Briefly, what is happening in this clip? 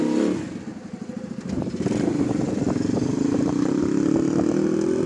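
Homemade minibike's small engine idling, blipped in several short revs.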